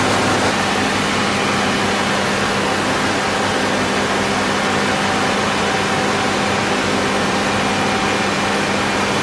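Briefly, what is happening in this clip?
Steady machinery hum and rush of air, with a constant low drone, typical of the air-conditioning and equipment running in a hangar.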